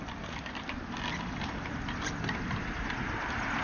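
Child's bicycle with training wheels rolling along a concrete sidewalk, rattling, with scattered sharp clicks and knocks over a steady rolling rumble.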